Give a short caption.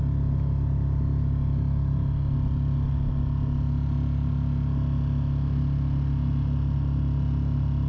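Mercury F3.5 four-stroke outboard motor (the same unit as the Tohatsu MFS 3.5), a small single-cylinder engine, running steadily at constant throttle under way on an inflatable boat.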